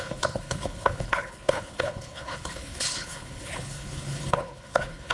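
Ground chicken sizzling in a little water in a pot as a spoon stirs and breaks it up. The spoon knocks and scrapes against the pot irregularly, about twice a second.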